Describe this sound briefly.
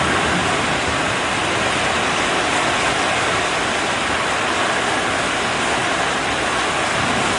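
Torrential rain pouring down steadily.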